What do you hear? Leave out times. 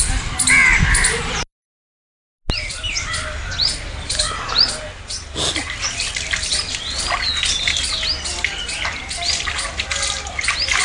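Birds chirping and calling in the background, many short rising and falling notes throughout.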